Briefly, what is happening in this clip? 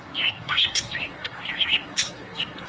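Budgerigar chirping.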